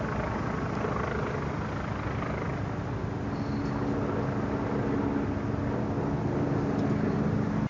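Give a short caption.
A loud, steady rushing noise with a low, even hum under it, like a machine or engine running.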